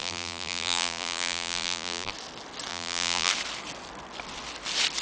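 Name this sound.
bubble wrap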